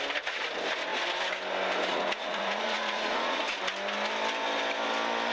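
Rally car engine heard from inside the cabin, running hard on a gravel stage, its note stepping up about two and three and a half seconds in. A steady haze of road and tyre noise runs underneath, with scattered sharp clicks.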